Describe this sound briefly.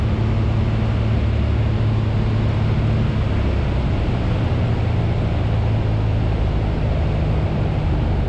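Piper Cherokee Six's six-cylinder Lycoming engine running on a gusty crosswind approach, with a heavy rush of wind and airflow noise in the cabin.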